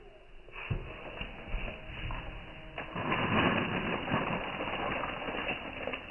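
Rustling and pattering of granular fertilizer being cast by hand from a plastic bucket onto cassava plants and soil, mixed with the brushing and steps of walking through the crop. It starts about a second in and is densest in the middle.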